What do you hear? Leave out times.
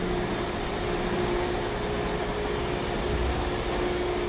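Loud, steady machinery noise.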